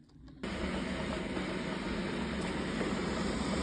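Narwal T10 robot vacuum's suction motor running steadily with a hiss and low hum, switching on abruptly about half a second in. The motor that had stopped with a malfunction error is running again, its dirty internal filter cleaned.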